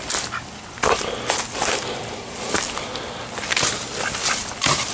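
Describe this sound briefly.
Pekin ducks quacking and chattering while they forage, with scattered short clicks.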